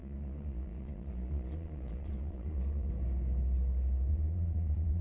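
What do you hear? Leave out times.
Passenger train running at speed, heard from inside the carriage: a steady low rumble of wheels on the track.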